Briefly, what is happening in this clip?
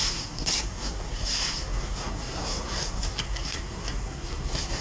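Masking tape being handled, folded and pressed down by hand over foam masking tape at a panel edge, with plastic masking sheet rustling: soft crinkling and rubbing throughout.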